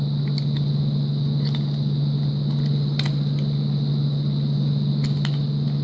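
Several light clicks and taps of the plastic button housing of a butane torch lighter being handled and pressed back into place, over a steady low hum with a faint high whine.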